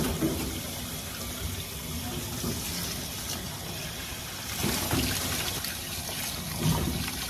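Tap water running steadily into a sink, with a few brief knocks of a pot or strainer: freshly boiled somen noodles being rinsed and chilled under the tap.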